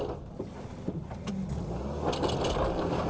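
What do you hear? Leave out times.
Inside the cab of a 1998 Subaru Forester, its 2.5-litre flat-four engine revs hard under load while the tires spin for grip on a rough trail climb.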